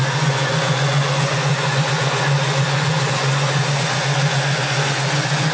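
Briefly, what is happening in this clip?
Fuel-injected 396 big-block V8 of a 1970 Camaro idling steadily.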